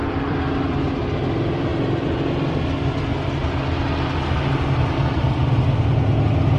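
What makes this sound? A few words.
truck engine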